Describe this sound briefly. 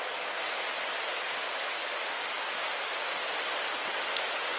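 Steady hiss of small surf breaking and washing onto a sandy beach, with no change in level.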